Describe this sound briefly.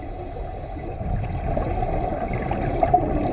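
Scuba diver breathing through a regulator underwater.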